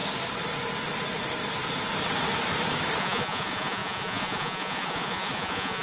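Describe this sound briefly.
Steady machine noise of an industrial bakery tunnel oven line running.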